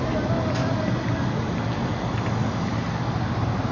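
Steady low background rumble with a few faint ticks, and no clear foreground sound.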